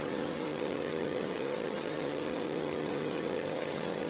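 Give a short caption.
Stand-up tanning booths running with their UV tubes lit: a steady whirring hum that does not change.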